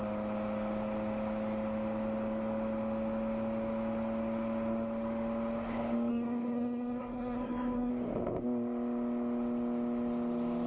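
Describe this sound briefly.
BMW G80 M3's 3.0-litre twin-turbo inline-six, breathing through a non-resonated single midpipe, pulling hard under load.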